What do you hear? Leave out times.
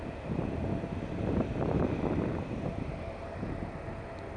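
Wind buffeting the microphone on a ferry's open deck in irregular gusts, over a steady faint hum from the ship.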